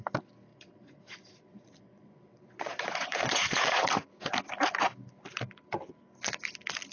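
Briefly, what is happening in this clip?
Plastic shrink wrap and cardboard packaging on a sealed box of trading cards crackling and tearing as the box is unwrapped and opened. It comes in short irregular bursts.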